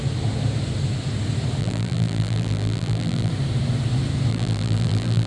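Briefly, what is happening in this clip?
Jet ski and boat engines droning steadily over the rush of churned wake water.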